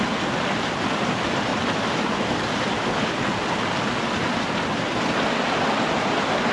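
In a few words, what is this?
stream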